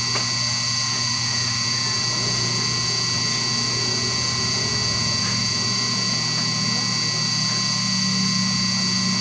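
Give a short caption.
Steady electrical hum with a constant high-pitched whine over an even hiss.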